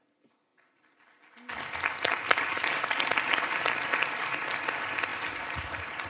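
Audience applauding, starting about one and a half seconds in after a near-silent pause and tapering off near the end.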